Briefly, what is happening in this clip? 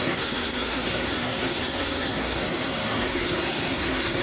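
Leadwell V-20iT CNC machining centre milling a brass part: steady spindle whine over cutting noise.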